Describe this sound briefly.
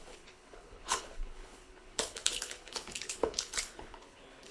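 Plastic wrapping crinkling and tearing in irregular crackles and rustles as sports-card boxes and packs are unwrapped.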